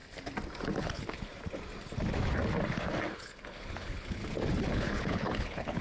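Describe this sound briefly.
Wind buffeting the microphone mixed with tyre rumble and knocks from an electric mountain bike riding down a dirt forest trail.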